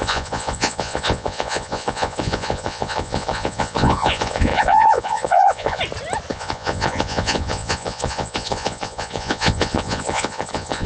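A hiker's footsteps, a steady run of crunching steps on a mountain track. About halfway through, a short wavering pitched call rises over the steps for under two seconds.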